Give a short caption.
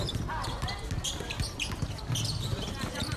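Basketball dribbling and bouncing on an outdoor hard court: repeated short thuds throughout, mixed with players' and onlookers' voices calling out.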